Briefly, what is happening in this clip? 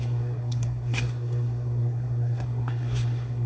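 Scattered faint clicks and light taps, irregularly spaced, as adhesive-backed shimmer gems are lifted off their sheet with a pick-up tool and pressed onto a paper card, over a steady low hum.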